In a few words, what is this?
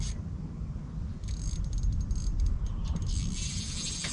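fishing reel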